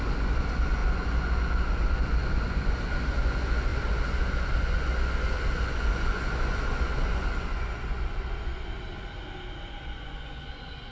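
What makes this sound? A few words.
train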